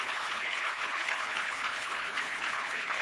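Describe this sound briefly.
Audience applauding steadily.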